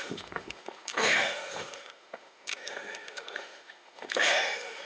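Footsteps on a stony track, with two loud breathy bursts from the walker about three seconds apart.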